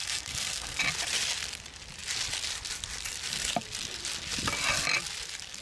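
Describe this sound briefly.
Thin plastic food glove crinkling and rustling as hands pull and knot dried tying strips around a rolled pork belly, with a few brief sharp clicks.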